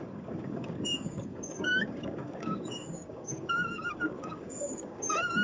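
Paddle boat's pedal crank squeaking, short high squeaks about once a second, some of them wavering, over a steady low churn of the paddle wheel and lapping water.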